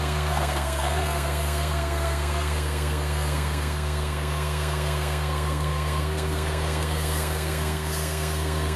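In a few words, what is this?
skid steer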